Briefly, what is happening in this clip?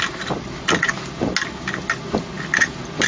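Metal kitchen tongs clicking and scraping against an air fryer's wire grill basket and a plate as cooked chicken kebab pieces are picked out one by one: a long run of irregular light metal clinks.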